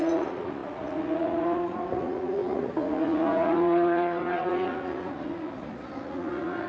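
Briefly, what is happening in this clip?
Porsche 997 GT3 rally car's 3.6-litre flat-six accelerating up through the gears.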